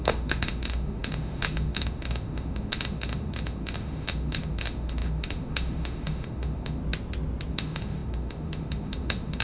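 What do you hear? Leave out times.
Long fingernails tapping quickly on a countertop.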